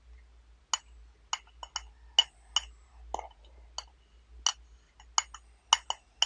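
Small metal spoon clinking against the inside of a glass tea pitcher while scooping out wet, spent tea leaves: about fifteen sharp, ringing clinks at an irregular pace of roughly two a second.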